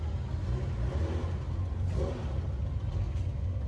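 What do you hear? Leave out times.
Nissan Skyline 'Hakosuka' engine running at low revs as the car pulls away slowly.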